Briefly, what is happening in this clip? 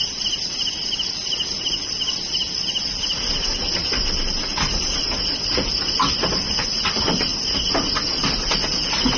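Night-time chorus of crickets and other insects, a steady high-pitched trill throughout.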